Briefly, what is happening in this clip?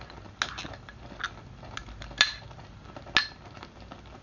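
Thick rice congee boiling in a stainless steel hot pot, a steady stream of small bubbles popping.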